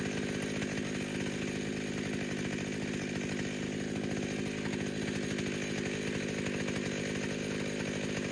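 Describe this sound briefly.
Pioneer P60 two-stroke chainsaw mounted on a log mill, idling steadily with no cutting load.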